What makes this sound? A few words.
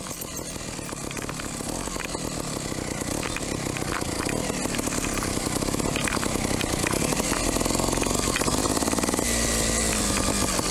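motorcycle engine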